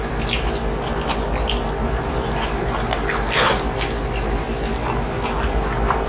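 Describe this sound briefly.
Close-miked eating sounds of two people chewing lechon kawali (fried pork belly) in coconut-milk sauce with rice: wet chewing and lip smacks made of many short clicks.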